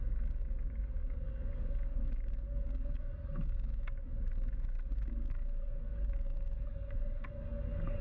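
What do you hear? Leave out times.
Wind buffeting the microphone of a wing-mounted action camera on a hang glider in flight: a loud, fluttering low rumble, with a steady hum and scattered faint ticks over it.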